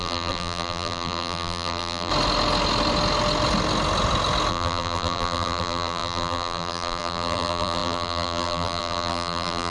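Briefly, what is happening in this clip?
Caterpillar Challenger 75D rubber-tracked tractor's diesel engine running at a steady speed as the tractor drives slowly on its tracks.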